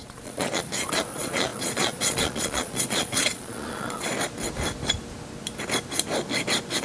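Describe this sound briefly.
Hand file rasping along the edge of a small metal strip to remove a burr.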